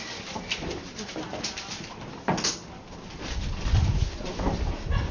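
Indistinct voices and movement of a small group walking down a corridor, with one sharp click about two seconds in, then low rumbling handling noise in the second half.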